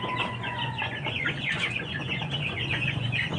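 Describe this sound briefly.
A flock of Barred Plymouth Rock chicks peeping constantly around their feed.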